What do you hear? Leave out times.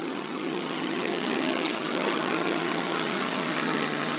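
A motor vehicle running by, heard as a steady rushing noise with a faint low engine hum.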